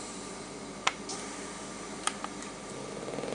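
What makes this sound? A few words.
dog snoring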